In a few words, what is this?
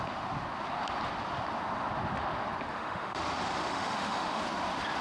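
traffic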